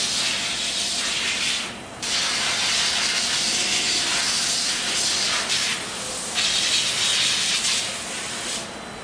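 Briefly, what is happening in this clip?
Compressed-air blow gun hissing in repeated bursts as it blows water off knife blades, over a steady low factory hum.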